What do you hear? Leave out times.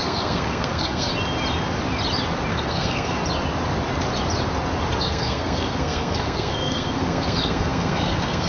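Small birds chirping in short, repeated calls over a steady wash of breeze.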